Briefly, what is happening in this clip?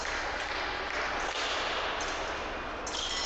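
Épée blades clinking against each other several times: sharp metallic pings, some ringing on briefly.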